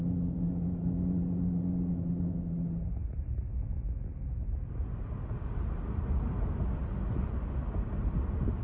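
Road noise of a moving vehicle heard from inside: a steady low hum with a drone for about three seconds, then a rougher rumble with rushing wind noise that grows about five seconds in.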